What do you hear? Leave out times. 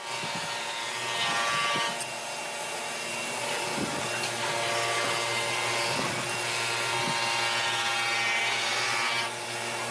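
Hollow-chisel mortiser running with a steady motor hum while its square chisel and auger bore into reclaimed railway-sleeper hardwood. Three longer stretches of louder cutting noise come as the chisel is plunged, and there is a single sharp click late on.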